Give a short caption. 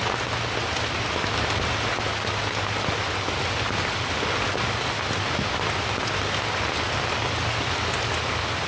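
Steady rain falling, an even hiss with many sharp individual drop impacts scattered irregularly over it.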